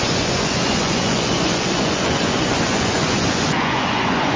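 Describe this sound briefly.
F-35B's Pratt & Whitney F135 turbofan running at high power: a steady rushing roar with a high whine.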